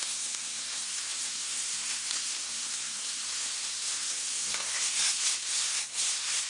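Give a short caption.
Cauliflower and aubergine cubes sizzling in oil in a frying pan, stirred with a silicone spatula.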